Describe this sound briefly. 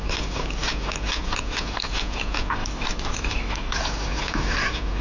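Close-miked chewing of a mouthful of yeolmu bibimbap.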